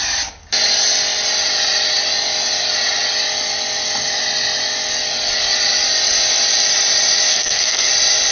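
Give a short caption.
Watson WT-PW110 electric pressure washer running under load with a foam cannon spraying: a steady motor-and-pump whine under a loud hiss of foam jetting out.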